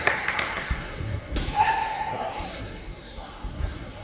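A man's voice calling out in a large, echoing hall, with a few light knocks near the start and one sharp slap about one and a half seconds in.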